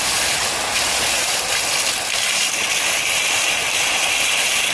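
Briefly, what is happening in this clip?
Several Oase 35-10E foaming fountain jets running, their frothy water columns splashing steadily down onto pebbles.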